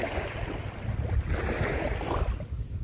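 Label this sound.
waves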